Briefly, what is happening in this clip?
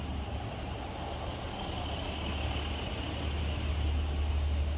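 Northern Class 156 diesel multiple unit running at the station.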